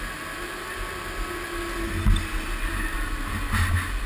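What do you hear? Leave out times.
Go-kart engine running, heard as a low, muffled hum through the camera housing.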